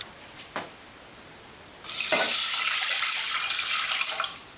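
Water poured from a glass measuring cup into a stainless steel saucepan of dry rice: a steady splashing pour lasting about two and a half seconds, starting a little over one and a half seconds in. A couple of small knocks come before it.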